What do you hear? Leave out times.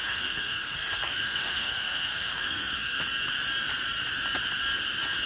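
Steady insect chorus in forest undergrowth, several high-pitched droning tones layered together, with faint light footsteps on a grassy path.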